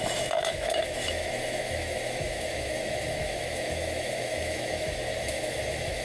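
Trumpet mushrooms frying in a cast iron skillet with a steady sizzle. A few sharp knocks come in the first second or so.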